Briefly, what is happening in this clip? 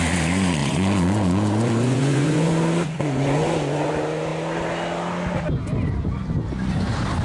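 Rally cars at full throttle on a special stage, several passes cut one after another.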